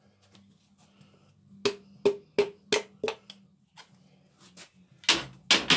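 Metal knocking during piston installation in an engine block: five quick sharp taps with a short ring, about three a second, then about two seconds later three louder, longer clattering knocks.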